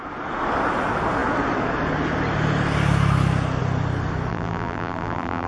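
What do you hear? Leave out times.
Boeing 737-300's CFM56-3 turbofan engines running at takeoff thrust during the takeoff roll, a steady rushing jet noise. The level drops suddenly and builds up again several times.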